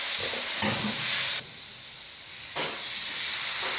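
Jaggery syrup sizzling with a steady hiss as it is poured into hot rice flour roasted in ghee in a non-stick wok, while a metal spoon scrapes and stirs through the mixture in a few strokes. The hiss drops off for about a second in the middle.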